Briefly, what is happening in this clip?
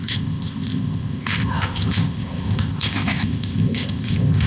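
Light metallic clicks and ticks of steel tools working inside a padlock body as it is reassembled, with a few sharper clicks, over a steady low hum.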